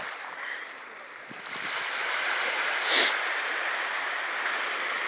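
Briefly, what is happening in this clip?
Sea surf washing ashore.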